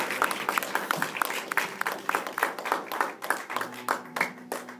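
A small group of people applauding with dense, irregular hand claps that thin out and fade in the last second or so.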